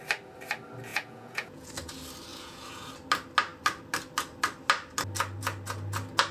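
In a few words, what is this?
egg beating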